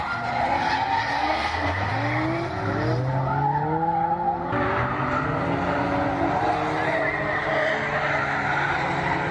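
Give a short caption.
Drift cars on track: engines revving up and falling back again and again, over a steady hiss of sliding tyres.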